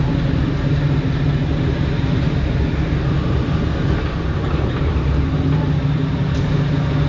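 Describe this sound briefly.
A vehicle engine idling steadily with a low, even hum.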